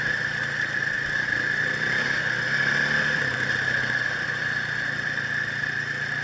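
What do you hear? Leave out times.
Motorcycle engine running while riding over rough gravel, rising and falling with throttle, with a steady high drone throughout.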